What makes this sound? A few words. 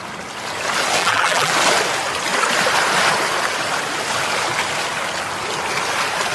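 ambient noise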